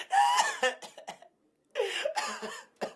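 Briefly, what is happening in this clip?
A man's voice in short, loud outbursts with coughing, broken by brief pauses.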